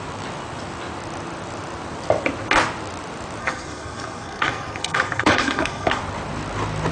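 A clipper's rubber power cord and plug being moved about on a hard tabletop: a scattered series of light clicks, knocks and rustles from about one and a half seconds in. Near the end a low hum starts.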